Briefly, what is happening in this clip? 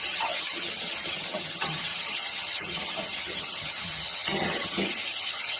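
Cauliflower florets frying in hot oil in an aluminium kadhai: a steady sizzling hiss, with a few metal scrapes and clinks against the pan.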